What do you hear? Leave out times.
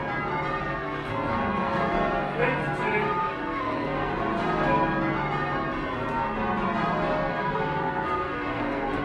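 The ring of twelve church bells at St Sepulchre-without-Newgate, tenor 28-2-16 cwt in C sharp, ringing changes.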